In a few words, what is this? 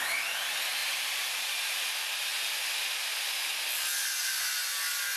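angle grinder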